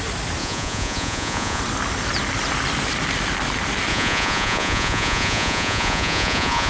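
Wind on the microphone: a steady low rumble with a hiss that builds partway through, and a few faint short chirps near the end.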